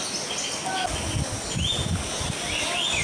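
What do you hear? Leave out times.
A chorus of small birds chirping and twittering over a steady high hiss.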